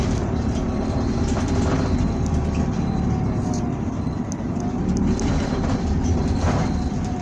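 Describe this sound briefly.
Isuzu Erga city bus running, heard from inside the cabin.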